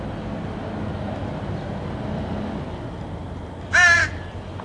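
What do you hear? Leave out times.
Crow cawing.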